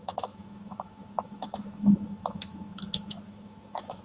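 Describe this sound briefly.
Scattered, irregular computer keyboard keystrokes and mouse clicks, faint, as code is selected, pasted and typed, over a faint steady low hum.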